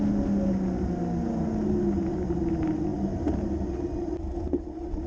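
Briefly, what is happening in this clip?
Fat bike riding noise.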